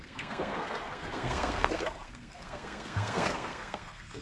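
Water sloshing and splashing in surges, with small crackling splashes, as people move through the water.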